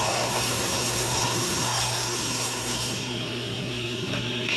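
Table saw with a 10-inch 80-tooth blade ripping a narrow strip off a board for about three and a half seconds, then the blade spinning free with a steady motor hum. A sharp knock comes about four and a half seconds in.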